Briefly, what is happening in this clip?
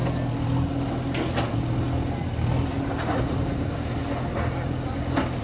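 A JCB backhoe loader's diesel engine running steadily while its arm knocks down brick and concrete walls.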